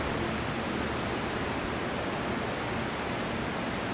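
Steady, even hiss of the hall's room tone and sound-system noise, with no distinct event in it.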